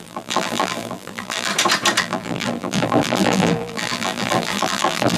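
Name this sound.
door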